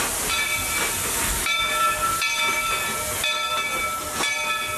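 Narrow-gauge steam locomotive of the Walt Disney World Railroad hissing steam as it pulls into the station, with a ringing bell struck about once a second from about half a second in.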